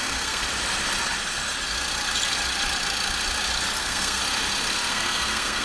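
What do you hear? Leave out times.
Go-kart engines running hard while racing, their pitch rising and falling again and again with the throttle, over a steady low rumble.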